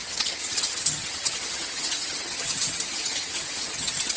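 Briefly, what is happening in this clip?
Steady rain falling on the leaves of a mango tree, a dense patter of drops.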